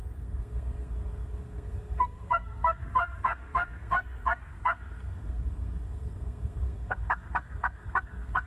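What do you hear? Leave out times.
Hen turkey yelps on a diaphragm mouth call.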